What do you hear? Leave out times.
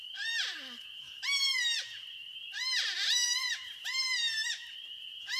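Porcupine in a tree screaming in a long series of cries, which the uploader takes for the noise it makes while masturbating.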